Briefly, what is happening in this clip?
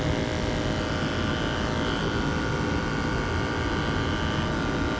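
Andis Super 2-speed electric dog clipper fitted with a #15 blade, running steadily as it shaves the hair off a poodle's feet.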